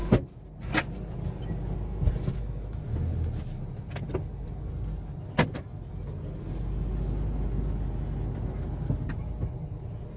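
Suzuki Carry pickup's engine idling, a steady low hum heard from inside the cab, with a few sharp knocks and clicks in the cab; the loudest comes just under half a second in and another about five and a half seconds in.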